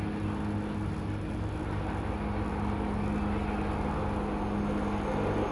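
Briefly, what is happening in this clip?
Fish steaks frying in oil in a nonstick pan, a steady sizzle over a low steady hum, growing gradually louder.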